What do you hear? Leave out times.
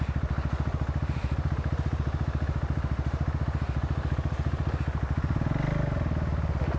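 KTM 390 Adventure's single-cylinder engine running under load.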